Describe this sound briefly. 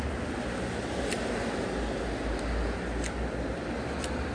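Small craft-knife blade shaving a pale wooden stick, giving irregular sharp clicks as the blade cuts through the wood, about a dozen of them, over a steady low rumble.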